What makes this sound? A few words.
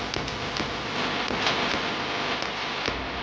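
crackle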